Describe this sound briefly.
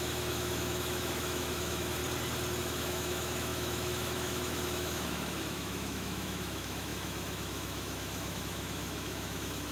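Farmall C tractor's four-cylinder gasoline engine idling steadily after being brought back to running.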